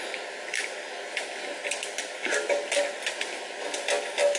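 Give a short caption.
A small screwdriver tip scraping and picking at the hard painted plastic of an action figure's foot: faint, irregular clicks and light scratches as it chips through the gold paint to the cream plastic underneath.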